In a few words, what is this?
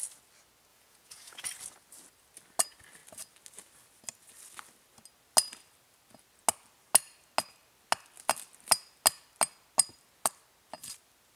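hand saw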